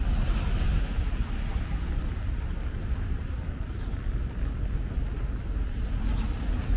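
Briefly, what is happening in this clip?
Rainy city street ambience.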